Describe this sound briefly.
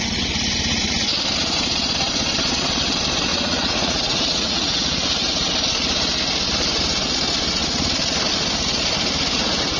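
Homemade engine-driven circular sawmill running, its large blade ripping lengthwise through a teak log in a continuous loud whine of engine and cutting.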